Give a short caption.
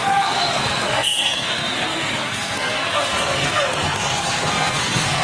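Busy, echoing indoor volleyball hall: many overlapping voices.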